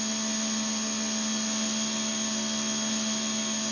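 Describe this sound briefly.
WAP Eco Fit 2200 electric pressure washer running under load, its motor and pump humming steadily while the fan-nozzle jet hisses against the tiled floor.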